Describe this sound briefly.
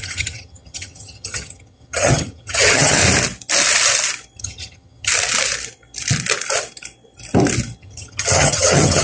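Thin plastic shopping bags crinkling and rustling in irregular bursts as hands dig through and pull at them, with short pauses in between.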